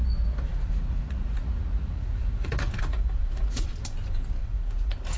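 A few sharp clicks and knocks at irregular intervals, over a low steady rumble.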